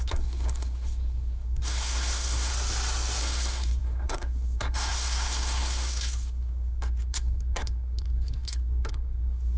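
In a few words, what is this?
electric screwdriver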